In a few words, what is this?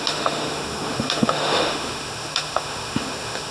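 button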